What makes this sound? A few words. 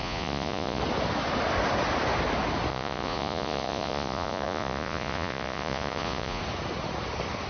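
ocean waves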